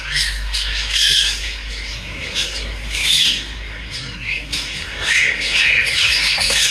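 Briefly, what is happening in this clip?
Newborn hamster pups squeaking: many short, high-pitched squeaks in irregular clusters.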